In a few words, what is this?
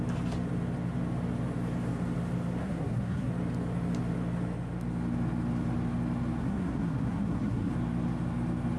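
hum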